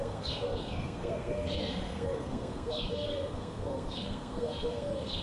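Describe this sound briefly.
Birds calling.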